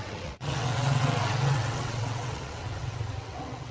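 Street sound with a motor vehicle engine running close by. It cuts out sharply for a moment about half a second in, then comes back louder and gradually eases off.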